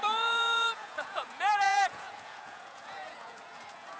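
Two long, high-pitched excited yells, the second rising and then held, reacting to a fighter being knocked down. Quieter crowd noise follows for the last couple of seconds.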